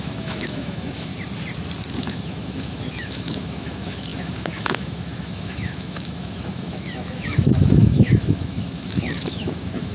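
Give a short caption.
Birds chirping with short, quick calls over a steady outdoor background, mixed with the handling noise of a cast net being gathered up by hand.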